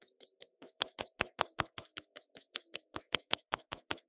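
Fingertips lightly and rapidly tapping the cheeks and jawline, a quick even patter of about five soft taps a second.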